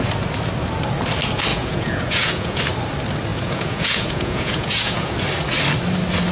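A knife cutting and splitting fresh banana leaf stalks: a series of about seven short cutting strokes, irregularly spaced, the loudest about three and a half and four and a half seconds in.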